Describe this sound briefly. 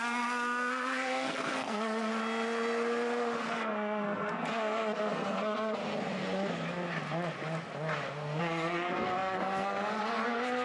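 Rally car engine at full throttle on a special stage, its pitch climbing and dropping sharply with each gear change and lift.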